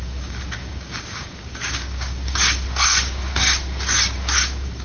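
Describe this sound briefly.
Mixing knife scraping and rubbing fine mineral powder against a sheet of paper in short, quick strokes as the powders are blended. The strokes come in two runs with a short pause between them.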